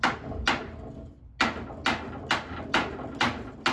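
Eight sharp blows on a wooden board along the top of a bookshelf, knocking it loose to pull it off. There are two blows, a pause of nearly a second, then six more at about two a second.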